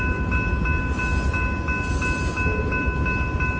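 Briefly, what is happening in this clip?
A freight train's cars rolling past a grade crossing: a steady low rumble of wheels on rail. Over it the crossing signal's warning bell rings with a steady high tone.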